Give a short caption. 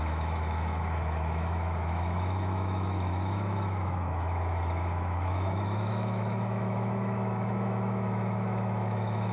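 Oliver 1650 tractor's six-cylinder diesel engine running under load through mud.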